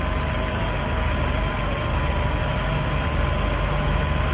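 Steady rushing noise with a low rumble and two faint steady hums: the ambient sound of the launch pad on the live feed, with the rocket still standing on the pad.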